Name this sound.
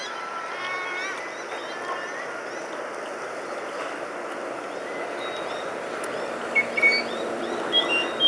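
birds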